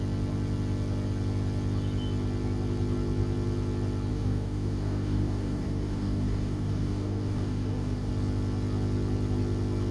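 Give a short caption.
Steady electrical mains hum with a faint hiss underneath, unchanging throughout.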